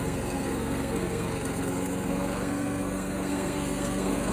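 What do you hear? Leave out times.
Lawn-Boy 8237's two-stroke D-Series engine running steadily at a constant pitch while the self-propelled mower cuts and picks up grass and leaves into its rear bag.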